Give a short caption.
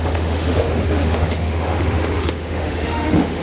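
Steady low machinery hum of a cable car station, with people talking in the crowd over it.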